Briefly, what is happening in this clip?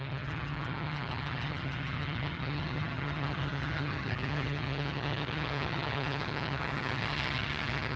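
Union Pacific Big Boy 4014, a 4-8-8-4 articulated steam locomotive, passing with its train: a loud, steady roar with a deep rumble underneath.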